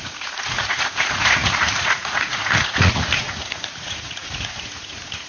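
Scattered audience applause: irregular clapping that thins out and dies away over a few seconds.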